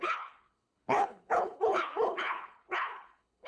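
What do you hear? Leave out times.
A dog barking in a long string of short bouts, several barks each.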